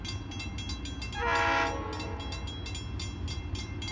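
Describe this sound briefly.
Diesel freight locomotive's air horn sounding for a grade crossing.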